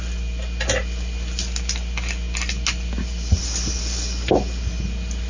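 Light clicks and taps of gel polish bottles and nail swatches being handled on a tabletop, with two sharper knocks, one about four and a half seconds in and a louder one near the end.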